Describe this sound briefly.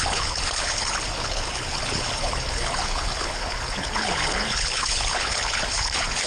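Scuffing, rustling and irregular clicks of a dog moving through a wet creek bed and brush, picked up by a camera strapped to its back, with water trickling.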